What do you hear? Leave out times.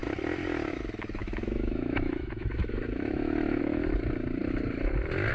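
Small motorcycle engine revved repeatedly, its pitch climbing and dropping several times as the bike is worked over a rough, rocky trail.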